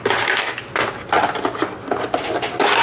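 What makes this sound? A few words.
foil wrapper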